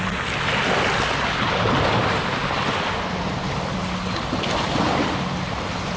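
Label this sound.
waves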